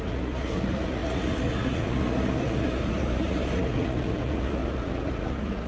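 Mercedes-Benz Citaro Facelift city bus engine running with the bus at a standstill: a steady low rumble that gradually grows louder.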